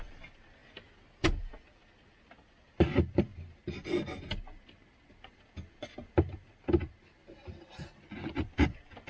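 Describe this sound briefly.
A home-made wooden flip-up worktop extension being raised and propped on its support stick: a string of irregular knocks and clunks.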